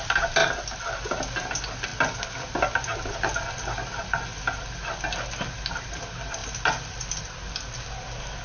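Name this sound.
frying garlic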